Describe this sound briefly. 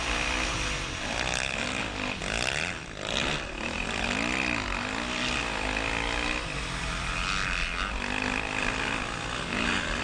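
Dirt bike engine revving up and down again and again as it is ridden hard over sand, heard from a camera on the bike or rider, with heavy wind buffeting on the microphone.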